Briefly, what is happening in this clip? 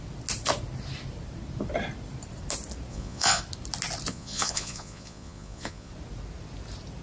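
Glossy slime being stretched and squeezed by hand, giving sticky crackles and pops, with a few single clicks between.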